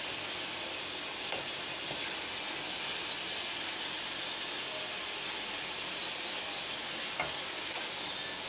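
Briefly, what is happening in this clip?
Chicken curry sizzling steadily in the pan on the stove, with a few sharp clicks of a serving spoon against the dishes as pieces are served out.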